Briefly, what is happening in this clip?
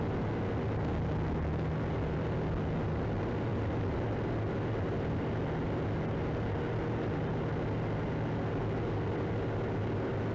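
Engine and propeller of a Gerle-2 biplane running loud and steady in flight, heard from the open cockpit amid wind rush.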